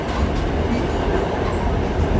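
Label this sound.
subway train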